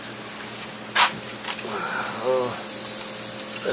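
Insects start a steady, high-pitched drone a little under two seconds in. Just before it comes a single sharp click, and a short murmured hum from a man's voice follows.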